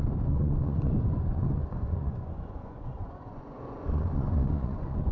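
Riding noise of a BMW G310 GS motorcycle on the move: wind rush on the microphone over the bike's single-cylinder engine. It eases off in the middle and builds again about three and a half seconds in.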